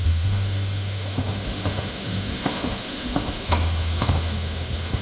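Chopped onions with ginger-garlic paste sizzling in hot oil in a kadai while a perforated metal spoon stirs and scrapes them, with a few sharp clicks of the spoon against the pan.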